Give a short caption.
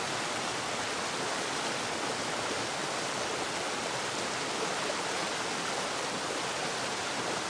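Water falling underground at a rapid rate, a steady unbroken splashing flow.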